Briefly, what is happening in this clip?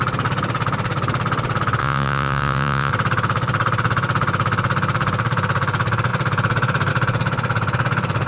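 Engine of a motorized outrigger boat running steadily under way, a low drone with a steady high whine over it.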